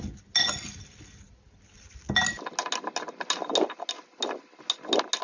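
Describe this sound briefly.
Separate clinks and knocks of kitchen things being handled around a glass bowl.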